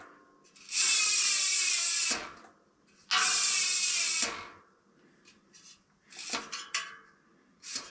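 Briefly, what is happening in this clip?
A hand ratchet tightening a bike's disc-brake caliper mounting bolts.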